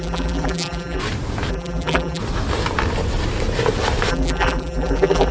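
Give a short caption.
Black faux leather thigh-high platform boot being pulled onto a socked foot and leg, giving a run of rustling, scraping and zip-rattling sounds.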